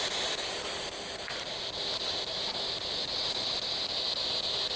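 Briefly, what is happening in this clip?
Steady hiss of recording noise.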